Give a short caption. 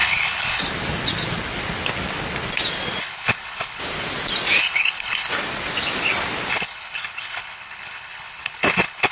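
Wood fire crackling: scattered, irregular sharp pops and snaps over a quiet background.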